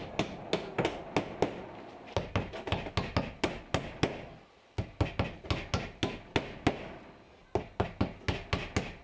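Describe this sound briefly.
Hammer driving nails by hand through 3/8-inch high rib metal lath into wood framing.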